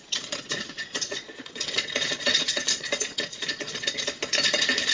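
Small metal parts of an Anauger vibrating submersible pump clicking, scraping and rattling against each other as they are fitted by hand during reassembly, in a quick irregular run of light clicks that grows busier after a couple of seconds.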